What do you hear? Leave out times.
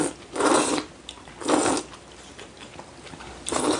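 Kalguksu noodles being slurped.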